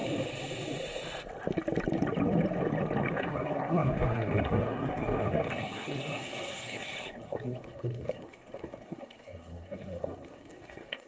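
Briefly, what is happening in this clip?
Underwater sound picked up by a GoPro 7: a steady rush and bubbling of water.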